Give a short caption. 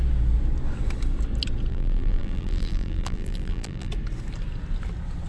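Car cabin noise from a moving car: a steady low rumble of engine and road.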